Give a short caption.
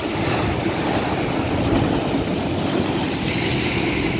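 Sea surf breaking and washing over shore rocks, with wind buffeting the microphone.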